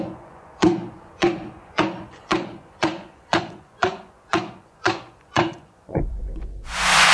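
Hammer striking the thin slabs of wood left between chainsaw kerfs in a log's saddle notch, knocking them loose: eleven sharp wooden knocks at about two a second. Near the end a rushing hiss swells up.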